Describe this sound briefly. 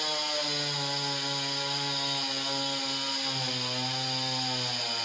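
Chainsaw running at high throttle while cutting through a large carpet roll.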